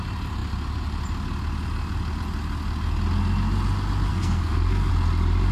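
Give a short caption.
Deutz-Fahr AgroSun 120 tractor engine with a straight-through exhaust, working hard to drag two trailers out of soft ground.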